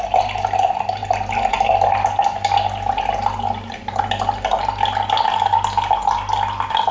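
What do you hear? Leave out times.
Shaken drink poured from a cocktail shaker through a fine strainer into a champagne flute: a steady trickling stream whose pitch rises slowly as the glass fills.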